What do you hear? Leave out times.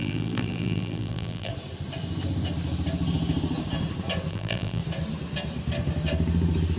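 Frying sizzle from a hot griddle, with light clicks of utensils and a low rumble underneath.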